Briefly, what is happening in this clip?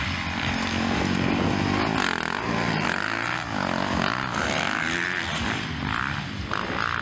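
Motocross dirt bike engines revving hard, the pitch climbing and dropping over and over as the riders accelerate and shift through the track.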